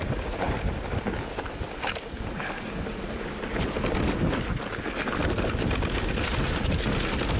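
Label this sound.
mountain bike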